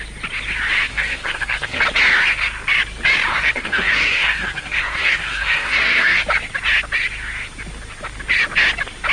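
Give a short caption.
Vultures squabbling over a carcass: a continuous racket of harsh, hissing squawks in irregular bursts as the birds fight over the remains.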